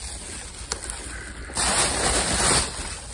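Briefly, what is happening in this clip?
Rustling as small plush toys with paper hang tags are handled.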